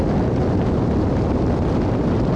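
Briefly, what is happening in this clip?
Caterham 420R's four-cylinder engine running hard at speed, with heavy wind buffeting on the microphone in the open cockpit, steady throughout.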